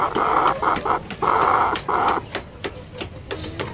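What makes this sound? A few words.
chicken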